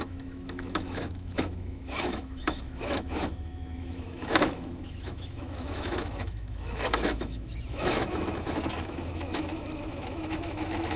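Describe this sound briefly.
Axial SCX10 III Gladiator RC crawler's small brushed electric motor and drivetrain whirring as it crawls on sandstone, with its tyres scraping and knocking on the rock now and then.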